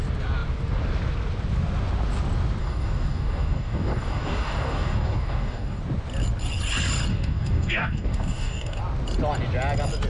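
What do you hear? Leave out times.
Wind buffeting a camera microphone on a boat at sea, a steady low rumble with the wash of waves against the hull.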